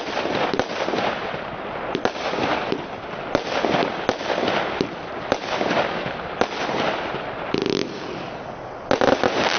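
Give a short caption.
Piromax PXB3935 200-shot, 20 mm consumer firework battery (category F3) firing.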